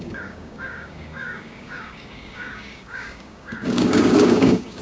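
A bird calling repeatedly, six faint calls about half a second apart, then a louder noisy sound lasting about a second, near four seconds in.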